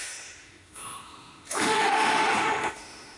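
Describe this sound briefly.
Badminton rackets striking a shuttlecock in a rally, a string of sharp hits, each trailing off in the hall's echo.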